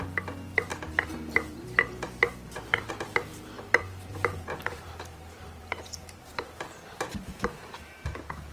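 Wooden rolling pin working bread dough on a wooden board, giving an irregular run of sharp clicks and knocks as it is rolled and shifted against the board.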